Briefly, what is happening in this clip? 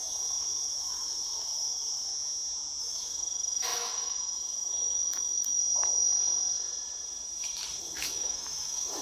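Steady, high-pitched drone of an insect chorus, with a few short clicks and rustles scattered through it.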